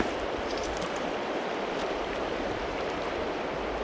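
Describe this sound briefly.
Shallow river water flowing steadily over gravel, a constant rushing wash.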